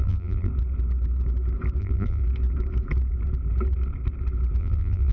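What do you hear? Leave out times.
Mountain bike riding over a bumpy grass and dirt farm track, heard through a GoPro camera: a steady low rumble of wind and ride vibration with many small rattles and knocks.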